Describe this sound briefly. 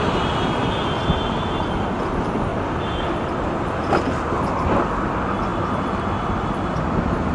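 Steady road and traffic noise from riding an e-bike in city traffic.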